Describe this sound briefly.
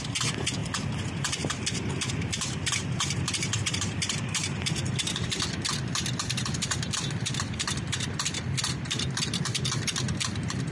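Two pairs of manual hedge shears snipping a hedge top.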